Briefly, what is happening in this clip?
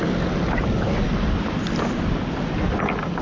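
Steady rush of fast-flowing canal water under heavy wind buffeting on the microphone, with scattered short clicks.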